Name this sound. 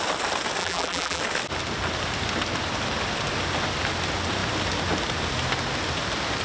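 hail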